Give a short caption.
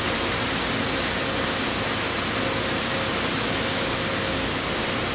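Steady loud hiss of an automatic pallet changer on a CNC milling machine running in a machine hall, with a faint hum that breaks off and returns.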